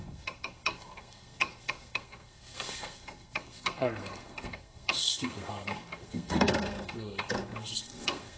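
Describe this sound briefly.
Metal scraping and clinking of hand tools working inside the hollow steel door of an early Ford Bronco.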